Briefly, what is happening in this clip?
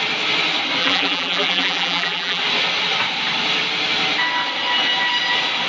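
Sawmill band saw running and cutting a log into planks: a loud, steady whir and hiss of the blade in the wood.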